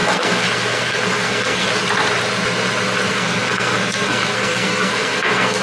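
A pot of stew bubbling at the boil on an electric cooktop over a steady low hum, with a few light knocks of a ladle against the pot, two near the start and one just before the end.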